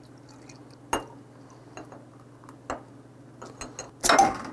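A few sharp glass clinks and bottle knocks as soju and beer are mixed in a glass, then near the end beer pouring and foaming into the glass. A low steady hum sits under it all.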